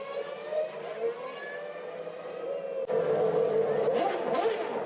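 Formula One car engines running on the starting grid, a high, steady engine note with its pitch sagging slightly. About three seconds in, the sound turns abruptly louder and harsher.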